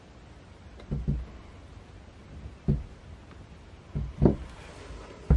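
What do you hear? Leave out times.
Scattered knocks and handling noises of wooden strips and a small tin being moved about on a worktop.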